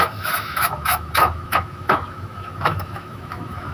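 Irregular sharp plastic clicks and taps as a paintbrush is worked over the gears and roller parts inside an opened inkjet printer, several close together at first, then more spaced out.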